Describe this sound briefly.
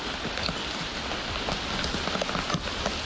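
Steady rain falling on a shallow creek and its rocky bank: an even hiss dotted with the sharp ticks of single drops.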